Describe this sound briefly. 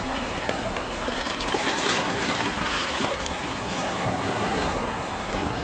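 Steady rushing wash of shallow sea water along a rocky shore and seawall, mixed with wind on the microphone.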